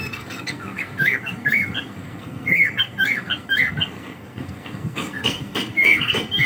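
Several cockatiels chirping in quick, repeated rising-and-falling calls, busiest from about a half to four and a half seconds in, with sharp clicks mixed in during the second half.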